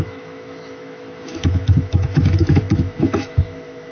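Typing on a computer keyboard: two keystrokes at the start, then a quick run of keystrokes from about one and a half seconds in until near the end, over a steady electrical hum.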